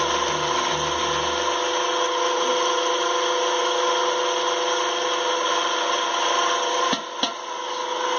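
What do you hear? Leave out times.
Steady mechanical hum at a constant pitch, like a small motor running.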